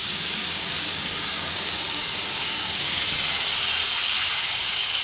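Small jewellery polishing machine running with a steady hiss as it polishes silver rings.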